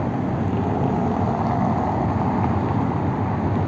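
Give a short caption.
Steady city street noise with traffic: a constant, even rush without distinct events.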